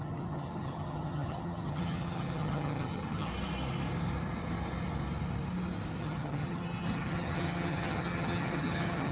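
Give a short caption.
Gas torch burning with a steady rushing noise as it heats a cast iron cylinder liner and melts a filler rod onto it. The noise dips briefly a couple of times.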